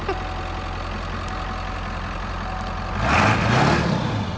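Ford OBS pickup's 7.3-litre V8 turbo-diesel idling, then revved once about three seconds in, its pitch rising and dropping back to idle.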